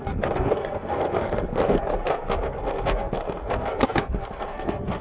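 Paintball markers firing in quick strings of sharp pops, several shots a second, with the loudest cracks about four seconds in and near the end, over a steady rushing noise.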